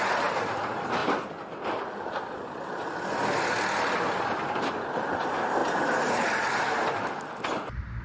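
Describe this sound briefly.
Ural army trucks driving hard off-road, their engines running under load amid heavy road and wind noise. The sound changes abruptly a few times as the shots change, ending in a low rumble.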